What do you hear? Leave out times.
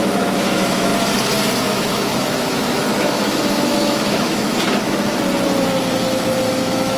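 Old Caterpillar tracked hydraulic excavator's diesel engine running under load as the machine digs soil and swings to load a dump truck.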